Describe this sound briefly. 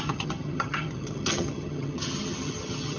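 Kitchen food preparation.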